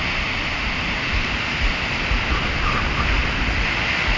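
Rough sea surf surging and washing over rocks, a steady rushing hiss, with wind buffeting the microphone.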